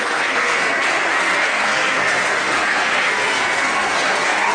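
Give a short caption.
Audience applauding steadily.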